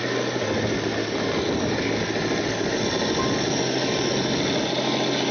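Steady, even-pitched engine rumble, like a vehicle idling or crawling slowly, with a coarse crackling noise over it.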